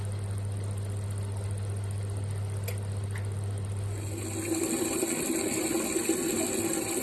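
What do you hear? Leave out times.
Hoover Keymatic washing machine's newly fitted drain pump humming steadily as it pumps water out.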